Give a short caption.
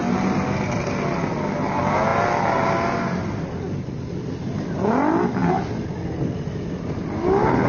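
Jet ski engines revving, their pitch rising and falling, over a steady rumble of engine, wind and water.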